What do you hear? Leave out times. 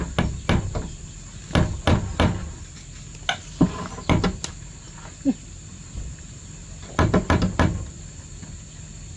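Hammer striking wooden poles in short irregular runs of a few sharp blows, with pauses between them. A steady high insect trill runs underneath.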